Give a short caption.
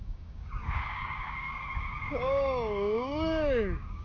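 Low rumbling with uneven thumps.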